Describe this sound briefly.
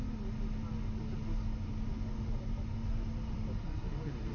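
Steady low rumble of a car driving on an unpaved gravel road, heard from inside the cabin.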